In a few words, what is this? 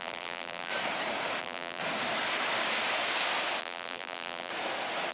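ocean waves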